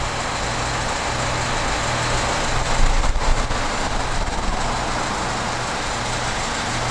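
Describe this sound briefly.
A vehicle engine running steadily under a loud even hiss, with a low hum.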